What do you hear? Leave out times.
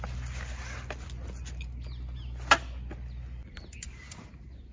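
Scattered clicks, taps and light knocks of folding camp furniture being handled and set up, ending in a denser spell of rustling and knocking.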